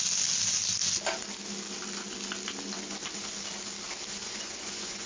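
Chopped onions sizzling in hot oil with fennel and mustard seeds in a nonstick kadhai, stirred with a spatula with light scrapes against the pan. The sizzle gets brighter about a second in.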